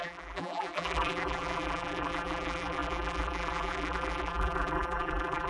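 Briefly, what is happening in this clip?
Tractor engine running steadily with a low rhythmic chug.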